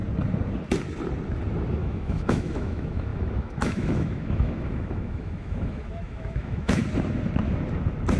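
Fireworks display: aerial shells bursting overhead, about five sharp bangs at irregular intervals over a steady low rumble.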